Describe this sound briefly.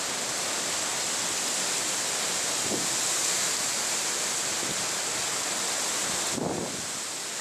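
Cyclone-force wind and heavy rain blowing through trees, a loud steady rushing noise.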